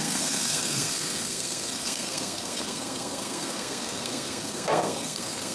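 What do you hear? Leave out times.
Beef burger patties and potato wedges sizzling on a hot Weber grill, a steady hiss that comes up as the lid opens.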